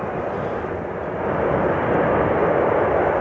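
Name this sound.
jet airliner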